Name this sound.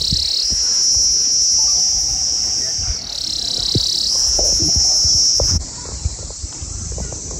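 insects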